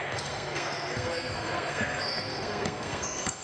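Basketball game play on a hardwood gym floor: sneakers squeaking in short high chirps and a basketball bouncing, over a steady murmur of voices in the gym.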